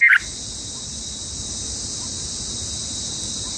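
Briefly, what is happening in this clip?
Bulbul chirps at the nest.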